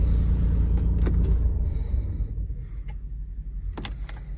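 A low rumble inside a car cabin that dies away about two seconds in, with a few light clicks and taps, several close together near the end.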